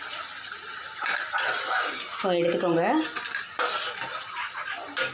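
Sweet potato sticks deep-frying in hot oil in a steel kadai, sizzling steadily, while a metal ladle stirs them and clinks against the pan several times.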